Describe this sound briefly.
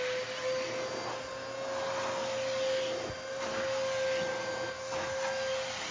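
Dyson DC33 vacuum cleaner switching on.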